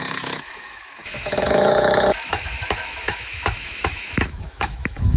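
A hand-held angle grinder cutting concrete block stops abruptly, then a hammer strikes timber column formwork in a string of sharp knocks, about two to three a second.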